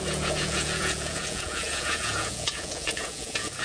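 Minced garlic sizzling in oil in a wok, stirred with chopsticks that tick and scrape against the metal pan.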